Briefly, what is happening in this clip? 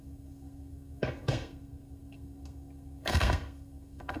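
Several short, soft knocks and clicks as a ceramic mug and the plastic body and top lever of a Nescafé Dolce Gusto capsule coffee machine are handled.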